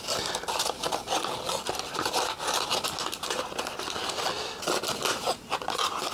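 Small eye-drop bottles and their packaging being handled close to the microphone: a steady run of light crinkly rustles and small clicks, with one sharper click about five seconds in.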